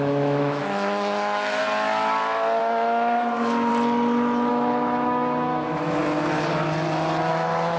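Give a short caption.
Historic single-seater formula racing cars passing one after another under power, several engine notes overlapping and rising and falling in pitch as they accelerate.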